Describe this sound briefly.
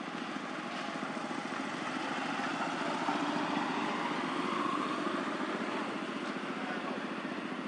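Motorbike and road traffic noise.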